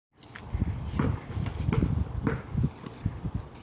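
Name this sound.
basketball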